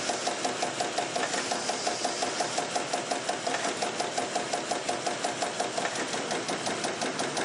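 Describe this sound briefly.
Can-end production line machinery running.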